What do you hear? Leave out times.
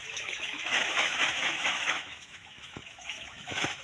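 Water pouring and splashing from a lifted plastic fish bag into a pond.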